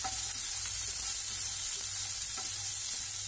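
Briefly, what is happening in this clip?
Chopped shallots and chillies sizzling steadily in hot oil in a nonstick frying pan, sautéing toward golden brown, while a wooden spatula stirs them, with a few soft scrapes and knocks against the pan.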